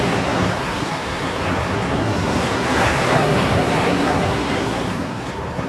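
Ocean surf breaking and washing on a beach, swelling about three seconds in and again near the end.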